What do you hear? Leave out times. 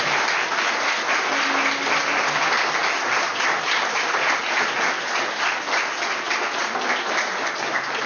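Audience applauding.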